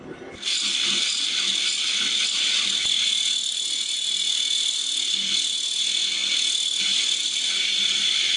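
Abrasive sanding drum on a drill press grinding the curved finger scallops into a steel knife blank: a steady high-pitched hiss with a thin steady whine, starting about half a second in and cutting off abruptly.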